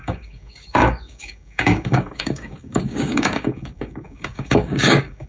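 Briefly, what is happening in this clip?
Plastic light switch, downlight and electrical cables being handled and set down on a tabletop: a scattered series of light clicks and knocks with cable rustling.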